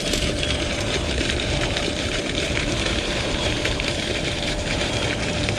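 Steady splashing hiss of a pond aerator fountain, with a faint steady hum underneath and a few faint ticks.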